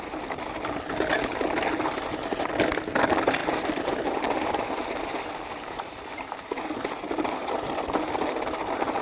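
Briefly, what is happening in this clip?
Specialized Enduro mountain bike riding down a rocky dirt and gravel trail. Its tyres crunch and hiss over loose ground, the bike rattles, and a few sharp knocks come from rocks and bumps.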